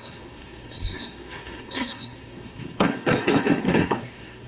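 Instant Pot air fryer lid beeping while it sits off the pot: short, high, rapid beep groups, three of them about a second apart. About three seconds in comes a sharp clack and about a second of clattering kitchenware as drumsticks are lifted out of the steel basket, the loudest sound.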